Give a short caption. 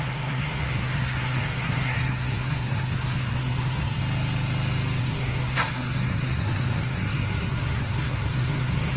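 Tornado ACS vacuum blast cleaner running while its blast head works graffiti off natural stone: a steady motor hum under a continuous hiss of air and abrasive granules.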